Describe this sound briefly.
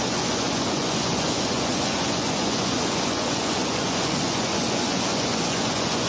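Cobblestones and gravel pouring steadily out of a barge's hold as it is unloaded: a continuous, even rushing noise with no single knocks standing out.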